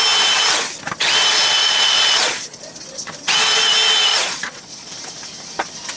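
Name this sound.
electric drill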